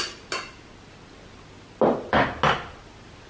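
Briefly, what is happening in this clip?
Three beer glasses clinking together in a toast, each clink ringing briefly.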